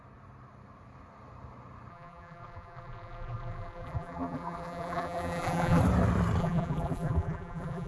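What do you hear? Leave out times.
BMW E39 540i's 4.4-litre V8 with hollowed-out catalytic converters driving past.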